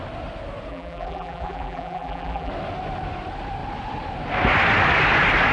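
A faint, wavering held tone, then about three-quarters of the way in a large crowd breaks into loud, steady cheering as the dance ends.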